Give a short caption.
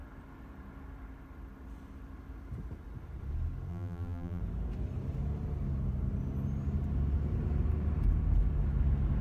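Car heard from inside the cabin.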